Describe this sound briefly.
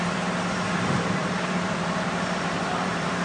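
A 5-gallon bottled water filling line running, with a steady machine hum.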